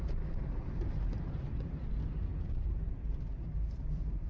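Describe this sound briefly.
Steady low rumble of road and engine noise inside a moving car, picked up by a dashcam.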